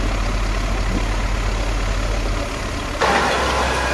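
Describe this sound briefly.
Dump truck's diesel engine running while its raised bed tips out a load of soil, with dirt and stones sliding and knocking as they pour off.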